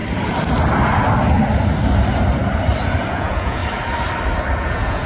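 Boeing 737-800's CFM56-7B jet engines running as the airliner moves along the runway: a steady jet roar that swells louder about a second in and then holds.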